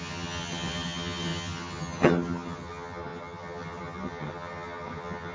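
Common rail injector test bench running: a steady mechanical hum with a faint high whine. A single sharp click cuts through about two seconds in.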